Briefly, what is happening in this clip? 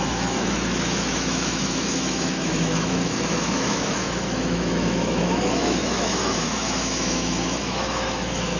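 SANY SY215C excavator's diesel engine running steadily under load while the boom and bucket dig a trench in wet mud, heard from the operator's cab.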